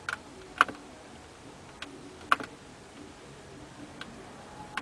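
About six sharp plastic clicks at irregular intervals, from the rotary push-knob on the dash of a BMW E39's on-board navigation monitor as it is worked through a menu.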